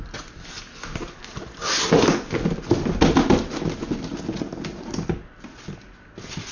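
Cardboard hobby boxes and their cardboard shipping case being handled and set down on a table: a run of knocks, bumps and scrapes about one and a half seconds in, lasting a couple of seconds, with light rustling around it.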